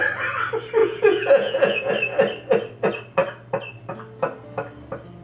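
A man crying in short, rapid sobs, about four a second, growing quieter in the second half.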